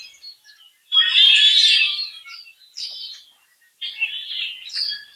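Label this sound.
bird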